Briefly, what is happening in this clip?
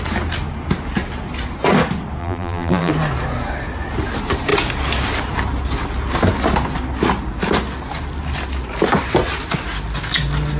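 A cardboard shipping box being handled and opened: scattered knocks, scrapes and crackles of cardboard flaps, packing tape and plastic wrap.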